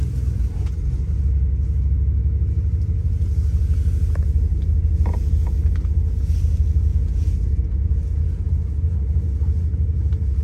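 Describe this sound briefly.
Chevrolet Caprice's 350 small-block V8 with throttle-body injection idling steadily, a low rumble, minutes after a cold start in sub-zero air.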